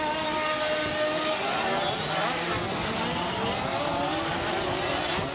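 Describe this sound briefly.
Large-scale radio-controlled off-road buggies racing, their small two-stroke engines revving up and easing off, with several engines heard at once, their pitches rising and falling.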